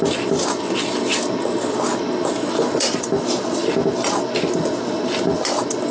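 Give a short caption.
A metal spoon stirring dry flour in a stainless steel mixing bowl, scraping and clinking irregularly against the bowl's sides.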